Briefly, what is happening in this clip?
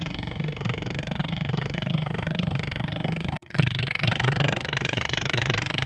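Small motorboat's engine running at a steady speed, an even drone with a constant pitch.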